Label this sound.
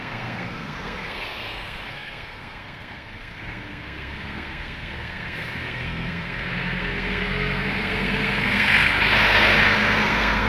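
traffic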